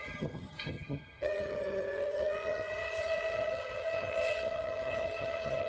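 Tweetsie Railroad's No. 12 narrow-gauge steam locomotive working slowly, exhaust chuffing and its bell ringing about once a second. About a second in, its steam whistle opens in one long, loud chord blast that rises slightly in pitch just after it starts and is held.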